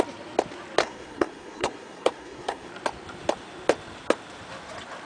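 A regular series of sharp clicks, about two and a half a second, stopping a little past halfway.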